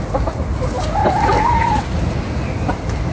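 Domestic hens clucking faintly, with one drawn-out call about one and a half seconds in.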